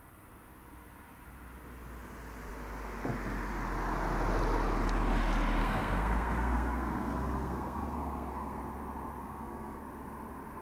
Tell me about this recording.
one minute for this corner: Za tremi ribniki, tranformer